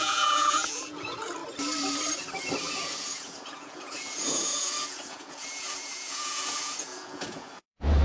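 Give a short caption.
Angle grinder grinding steel on a welded column base plate, its rough, high-pitched grind swelling and dipping as the disc is worked over the metal.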